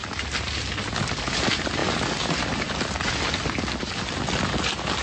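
Coffee branches being stripped by hand: a dense crackle of rustling leaves, snapping twigs and coffee cherries pattering down.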